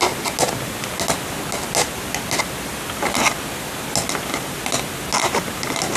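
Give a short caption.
Long fingernails tapping and scratching on a cardboard and plastic hair brush box, an irregular run of sharp clicks and taps.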